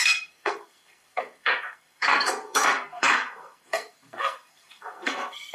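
A spoon stirring chopped onion, pepper and tomato in a metal cooking pot: a run of irregular scrapes and knocks against the pot, some with a short metallic ring.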